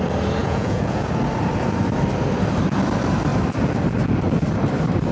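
Yamaha MT-07's 689 cc crossplane parallel-twin engine running steadily on the move, mixed with wind rushing over the camera microphone.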